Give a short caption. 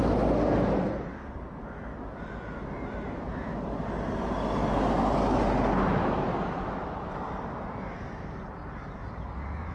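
Road traffic passing.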